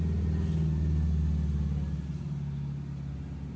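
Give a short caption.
A motor vehicle's engine running close by.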